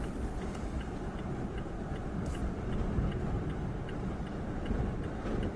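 Steady low rumble of blizzard wind, with a faint, even ticking about two or three times a second running through it.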